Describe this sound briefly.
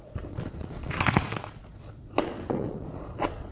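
Close-miked eating of fried puri (luchi) with dum aloo: irregular bites and chewing with small crunches and wet mouth sounds.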